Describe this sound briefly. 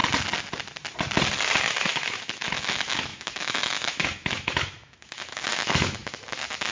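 Ground firework shooting a tall column of sparks: fast crackling pops.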